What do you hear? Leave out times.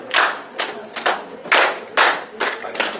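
A group of singers clapping their hands in time.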